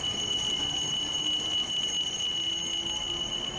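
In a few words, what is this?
tram wheels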